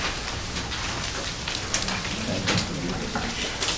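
Papers rustling and small clicks and knocks of people shifting around a conference table, a steady crackle with scattered sharper ticks.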